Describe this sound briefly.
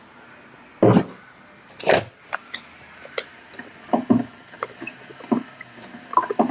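A series of irregular clicks and knocks.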